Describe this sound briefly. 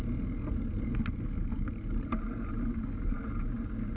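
Steady, loud wind and road rumble on the microphone of a camera riding on a moving bicycle, with a few faint clicks.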